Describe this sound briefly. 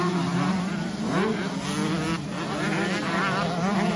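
Several 125cc two-stroke motocross bikes racing past one after another, their engines revving up and down as they rise and fall in pitch over a steady drone of more engines around the track.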